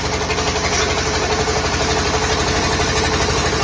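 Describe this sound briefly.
Large vertical band sawmill running steadily with no change in speed, a constant machine drone with a fast even pulse.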